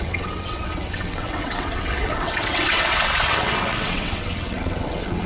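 Water pouring off a small wooden waterwheel and splashing steadily into a pond, with a low rumble underneath and a thin, steady high tone.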